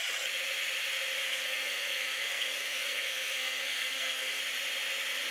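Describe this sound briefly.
Homemade cordless mixer grinder, its 24 V DC motor spinning the blades in a small steel jar of wet red mix, running with a steady whirr.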